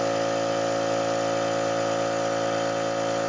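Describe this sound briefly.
A motor running steadily at one constant pitch.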